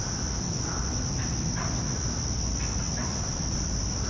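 Steady chorus of insects, a continuous high-pitched trill, over a faint low rumble.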